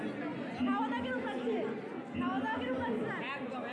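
Speech only: several people talking at once in a crowd.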